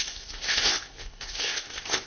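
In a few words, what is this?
card pack wrapper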